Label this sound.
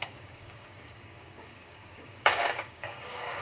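wok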